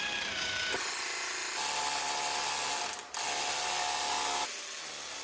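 Hilti drill spinning up with a rising whine and boring through a mounting hole of a plastic electrical enclosure into the wooden backing behind it. It stops briefly about three and a half seconds in, starts again, and runs more lightly near the end.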